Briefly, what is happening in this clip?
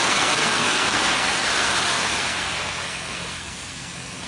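Wave washing up on the shore.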